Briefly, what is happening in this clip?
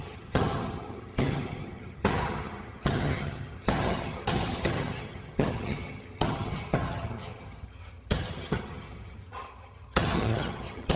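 Punches landing on a hanging heavy punching bag: a long run of dull thuds, each trailing off.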